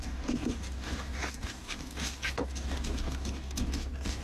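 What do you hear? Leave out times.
Water trickling and dripping from a freshly lifted whitebait net while a hand pats and rubs the wet mesh to work the whitebait down into a bucket, with scattered sharp taps and clicks from the handling. A steady low wind rumble runs underneath.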